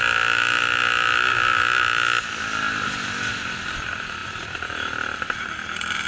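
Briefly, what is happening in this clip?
Racing motorcycles, their engines revving up and down in pitch over and over as the riders work through the throttle.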